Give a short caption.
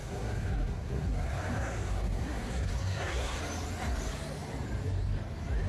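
Wing slot cars lapping the track, their small electric motors whining in pitch arcs that rise and fall as the cars come past.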